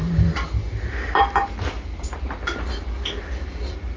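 A wooden spoon knocking and clinking against an aluminium cooking pot and a glass bowl as sweetened coconut filling is scooped out: a few light knocks, two close together a little under one and a half seconds in and another near the end.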